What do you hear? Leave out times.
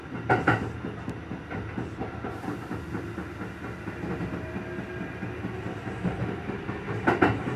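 Kintetsu Urban Liner limited express train running, heard from inside the driver's cab, its wheels clicking over rail joints.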